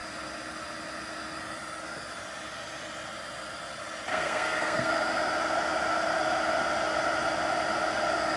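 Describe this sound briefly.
Craft heat gun running steadily, blowing hot air across wet alcohol ink, with a faint steady motor hum under the rush of air.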